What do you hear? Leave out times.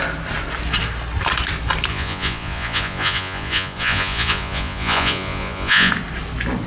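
Playing cards being slid and worked between a Samsung Galaxy S7 edge's metal frame and its glass panel: scratchy scraping and frequent small clicks of card and fingers against the phone.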